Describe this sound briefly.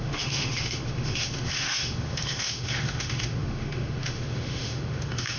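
Irregular light plastic clicks and rustling as an electrosurgical pencil and its cables are handled, over a steady low hum.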